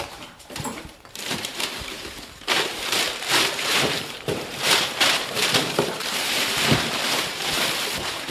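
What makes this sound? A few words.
paper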